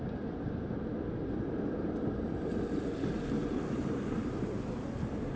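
A yellow PCC-style streetcar rolling past along the street with other traffic. It is a steady low rumble that gets a little brighter as the car goes by, about two and a half to four and a half seconds in.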